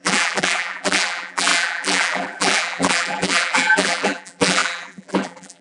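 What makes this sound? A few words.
rifle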